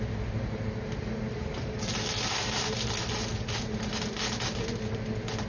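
Paper butter wrapper crinkling as butter is scraped off it with a plastic spatula. A loud rustle comes about two seconds in, followed by scattered light clicks and scrapes, over a steady low hum.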